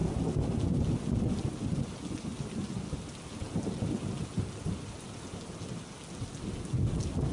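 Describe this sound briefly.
Steady rain on a corrugated tin roof.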